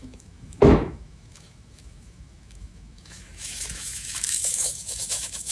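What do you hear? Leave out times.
Ground garlic-and-pepper seasoning being shaken out over raw chicken wings in a glass bowl.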